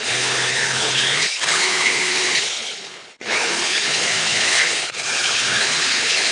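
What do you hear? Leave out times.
Corded jigsaw cutting through a plywood countertop, squaring off the corners of a cooktop cutout.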